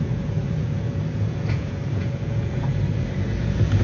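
Steady low rumble of a car driving along a road, engine and tyre noise heard from inside the moving car.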